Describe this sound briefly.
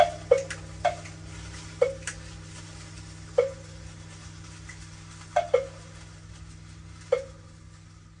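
Percussion ensemble's rain effect dying away: about a dozen isolated drop-like plinks, each short with a brief ring, coming more and more sparsely, over a low steady hum that slowly fades.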